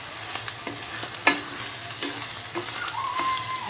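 Ground liver and onions sizzling in a stainless steel pan as a wooden spatula stirs them, with a few sharp knocks of the spatula against the pan.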